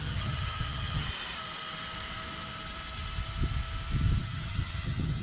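Cordless drill running a wire brush inside a rusty carburetor float bowl: a steady motor whine with rough scraping as the brush scrubs the corrosion off the bowl. The whine winds down and stops just before the end.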